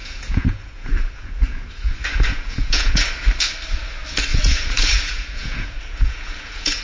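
Hurried footsteps and rustling of clothing and gear, with scattered sharp clicks and knocks at an irregular pace.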